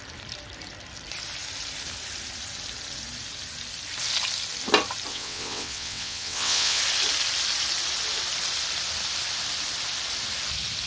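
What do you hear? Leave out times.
Spice-marinated catfish pieces sizzling in hot oil in an iron kadai.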